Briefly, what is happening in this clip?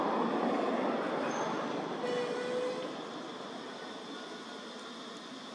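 Outdoor ambience with a steady high-pitched drone throughout.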